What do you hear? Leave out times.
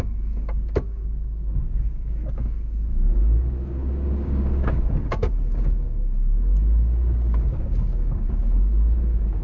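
Off-road vehicle driving slowly over a rough dirt trail: a steady low engine and drivetrain rumble with scattered knocks and rattles as it bumps over ruts.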